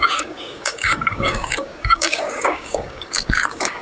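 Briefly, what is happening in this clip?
Chewing and wet mouth smacks of a person eating shrimp and rice by hand, heard as irregular soft clicks and smacks.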